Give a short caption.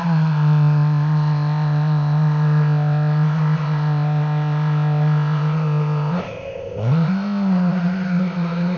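Baumr-AG BMR-CS57 two-stroke chainsaw cutting through a log at full throttle, its engine note held steady and high during each cut. It falls back toward idle between cuts.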